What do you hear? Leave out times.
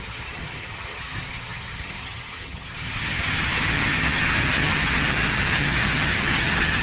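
Steady rush of flowing river water.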